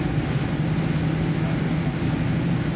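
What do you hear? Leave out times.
Steady cabin noise inside a Boeing 787-10 taxiing at low speed: engines at idle and the cabin air system make an even rumble with a low steady hum.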